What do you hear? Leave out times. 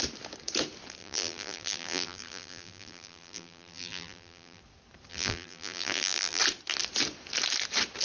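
Hands squeezing, kneading and stretching glossy slime: sticky crackling and popping clicks as the slime pulls and folds, in spells of dense clicking with a couple of quieter lulls.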